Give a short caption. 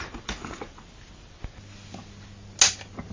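Hoover Turbopower 2 upright vacuum cleaner's motor winding down after being switched off.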